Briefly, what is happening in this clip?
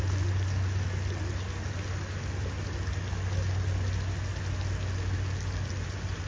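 Pigeons bathing in a shallow puddle, a continuous patter of small splashes and wing flutters in the water, over a steady low rumble.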